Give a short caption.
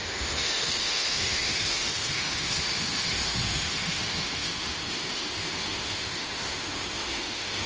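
Märklin HO model train running on metal M-track.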